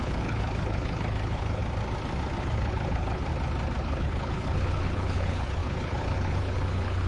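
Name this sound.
tractor engine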